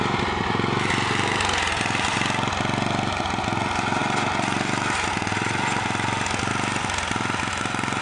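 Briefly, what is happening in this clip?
Small riding-mower engine running steadily as the converted mower is driven on pavement, with rapid even firing pulses.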